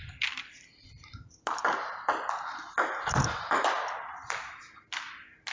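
Table tennis rally: a plastic ball hit back and forth, with sharp pocks as it meets the rubber-faced bats and bounces on the table, about a dozen in all, with a brief pause a little over half a second in. One bat is faced with DHS Hurricane 3 Neo rubber.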